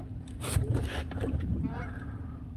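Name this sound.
goose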